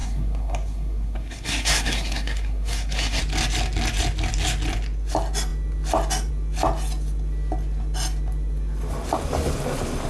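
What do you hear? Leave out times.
Okra pods handled on a wooden cutting board: a few knife and hand knocks.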